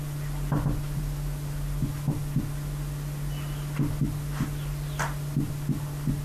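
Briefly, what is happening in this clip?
Dry-erase marker tapping and scratching on a whiteboard as words are written.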